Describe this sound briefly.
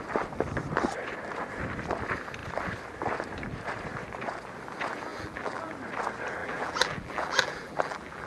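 Footsteps of a person walking steadily over dry dirt and grass.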